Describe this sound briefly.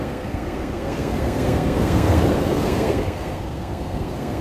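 Small waves breaking and washing up a sandy beach.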